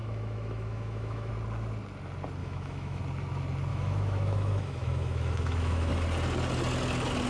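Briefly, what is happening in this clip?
JCB 3DX backhoe loader's diesel engine running as the machine drives along, a steady low drone.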